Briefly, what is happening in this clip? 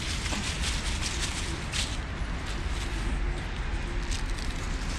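Low rumble of wind and handling on the phone's microphone.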